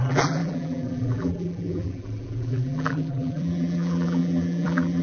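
An engine running steadily as a low, even drone; its pitch sags about one and a half seconds in and then comes back up. Near the start there is a brief rush of potting soil poured from a bag.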